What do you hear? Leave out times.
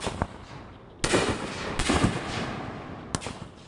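Two large-bore 500 g consumer firework cakes, 108 Fireworks' Disruptor and Demons of the Night, firing together.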